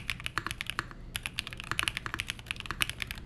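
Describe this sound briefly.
Continuous typing on a Mode Sonnet mechanical keyboard with lubed Prevail Epsilon switches, an aluminium plate and GMK Olive keycaps: a steady, rapid run of keystroke clacks with a few brief pauses.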